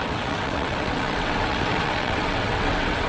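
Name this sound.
traffic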